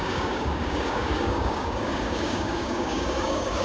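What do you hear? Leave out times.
Jet engines of an easyJet Airbus A320-family airliner on final approach, growing steadily louder as it comes in to land.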